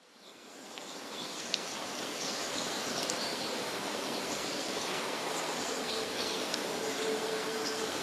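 Outdoor evening ambience fading in: a steady hiss with scattered short, high chirps. A faint held tone comes in near the end.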